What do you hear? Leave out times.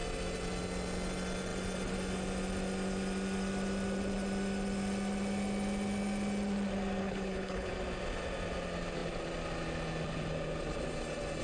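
Kawasaki Z900RS inline-four engine through its stock exhaust, cruising at steady revs at highway speed, with a steady rush of wind noise.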